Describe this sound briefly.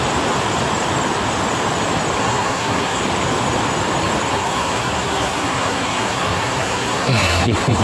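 Steady rush of a flowing stream.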